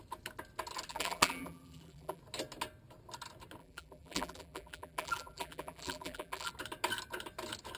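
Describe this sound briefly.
Hand ratchet clicking in quick runs of strokes, with short pauses between, as the bolts of a new rear wheel hub are tightened a little at a time to draw the hub evenly into its mount.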